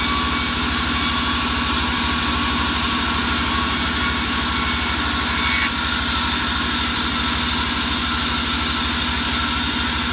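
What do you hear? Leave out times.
Vertical band saw running steadily: a constant machine drone with a steady hum.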